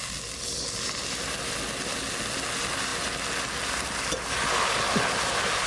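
Water poured into a hot kadai of mustard oil, panch phoron and jaggery sets off a sudden steady sizzle and hiss, which swells a little near the end. This is the first stage of melting the jaggery into syrup.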